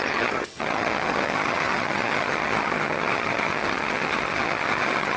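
Steady rushing of a shallow river running over a stony riffle, briefly dropping out a little under half a second in.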